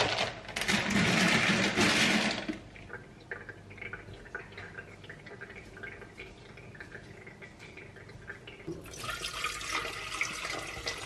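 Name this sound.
pouring water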